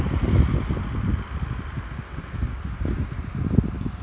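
Low, uneven rumble of wind and handling noise on a handheld microphone as the camera is carried, with a few soft low thuds.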